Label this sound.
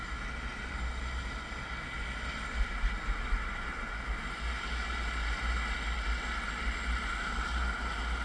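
helicopter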